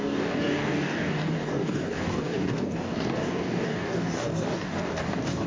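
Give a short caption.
Alfa Romeo Alfasud's flat-four engine running hard as the car is driven over rough sandy ground, heard from inside the cabin, with a dense clatter of knocks from the body and suspension.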